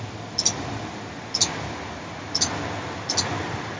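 Computer mouse button clicking, five faint clicks about a second apart, each placing a vertex while a face is drawn.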